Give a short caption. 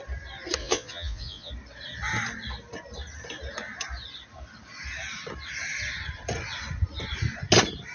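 Crows cawing repeatedly.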